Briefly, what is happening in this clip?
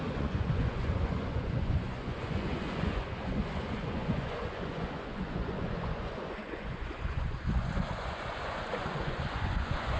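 Wind buffeting the microphone and water rushing along a sailboat's hull under sail.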